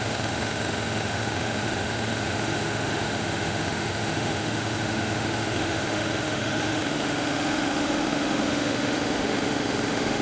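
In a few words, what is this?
lawn mower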